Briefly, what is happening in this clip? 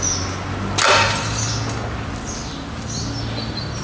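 Hand tools working the intake manifold bolts on a Mitsubishi 4B10 engine: a socket and extension clicking and knocking against the fasteners and manifold in short, irregular strikes.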